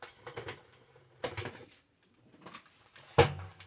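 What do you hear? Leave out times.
Manual hand-cranked die-cutting machine being turned, the cutting plates and metal dies creaking and clicking through the rollers. There are several sharp clacks.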